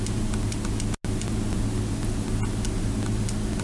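Buttons of a TI-84 Plus Silver Edition graphing calculator clicking softly a few times a second as the arrow key is pressed again and again to trace along a graph, over a steady low hum. The sound cuts out completely for a moment just over a second in.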